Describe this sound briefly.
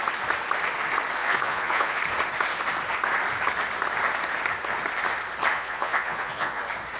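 Audience applauding.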